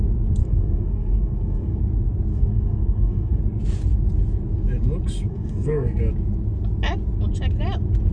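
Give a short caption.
Car driving along a paved road, heard from inside the cabin: a steady low road and engine rumble, with scattered faint clicks and bursts of hiss.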